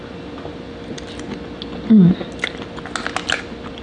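Close-up mouth sounds of chewing a forkful of loaded baked potato with seafood-boil sauce: soft, wet chewing with small smacking clicks. About one and a half seconds in comes a brief low vocal sound that falls in pitch, the loudest moment.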